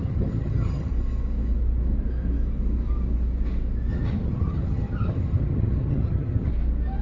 Pingxi District, New Taipei City - Inside the train